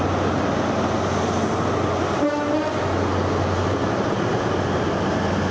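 High Speed Train (InterCity 125) passing close along the platform: the Class 43 diesel power car, then its coaches, with a loud steady rumble of engine and wheels on the rails. A brief clatter with a short tone comes about two seconds in.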